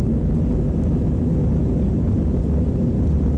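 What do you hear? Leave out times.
Airbus A320 jet engines and runway rumble heard from inside the passenger cabin during the takeoff roll.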